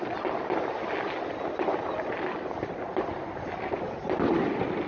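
Distant fireworks going off across the city: scattered sharp bangs every second or so, the loudest a quick double bang about four seconds in.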